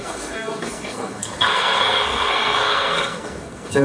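Audience chatter in a theatre. Then a loud, steady, buzzing tone from the sound system starts suddenly about one and a half seconds in and cuts off abruptly under two seconds later.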